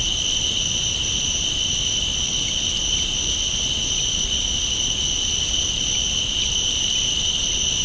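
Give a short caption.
Night insect chorus of crickets trilling in one continuous, steady high note, over a low background hiss.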